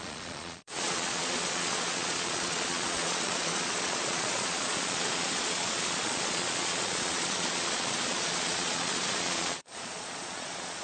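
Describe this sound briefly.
Steady rushing of water from a waterfall and a cascade over rocks, heard in several short clips that cut in and out abruptly.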